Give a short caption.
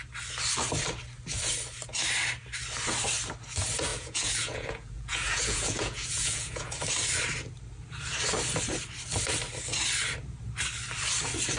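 Pages of a photo book being turned by hand: paper rustling and sliding under the fingers in repeated short patches, with a few sharp ticks as pages flip over.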